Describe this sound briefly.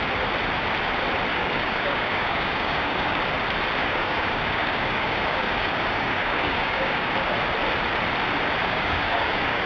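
Heavy rain pouring steadily onto a street, an even hiss that holds at the same level throughout.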